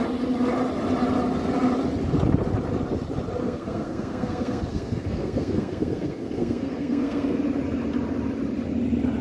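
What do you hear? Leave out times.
Heavy truck's diesel engine running steadily as it moves a loaded lowbed trailer.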